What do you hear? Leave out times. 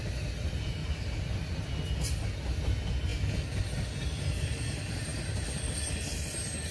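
Double-stack intermodal well cars rolling past: a steady low rumble of steel wheels on rail, with scattered clicks and knocks.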